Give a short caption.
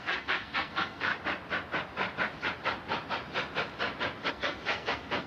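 Narrow-gauge steam locomotive working upgrade.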